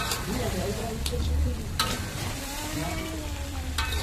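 A metal spatula scraping and knocking against a steel wok as chunks of meat are stirred and fried in soy sauce, with a few sharp clinks and a light sizzle between strokes.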